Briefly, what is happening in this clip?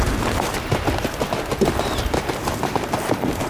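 Hoofbeats of a ridden Icelandic horse moving over sand.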